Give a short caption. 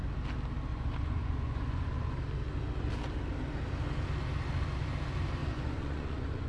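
Jeep Wrangler engine running at low speed as the front tyre crawls up onto a tree stump, a steady low drone with a few light knocks.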